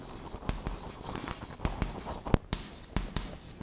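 Chalk writing on a chalkboard: faint scratching with a scatter of short, sharp taps as the strokes are made, a few louder taps a little past halfway.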